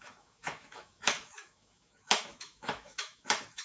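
Kitchen knife chopping an onion on a plastic cutting board: a string of about ten sharp, irregularly spaced knocks.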